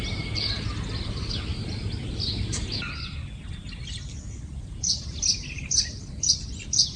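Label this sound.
bird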